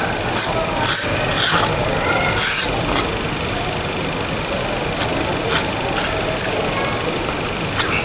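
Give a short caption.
A small metal spatula scrapes and taps as it spreads epoxy glue onto a cleaver's steel tang and threaded rod. Short clicks and scrapes come irregularly.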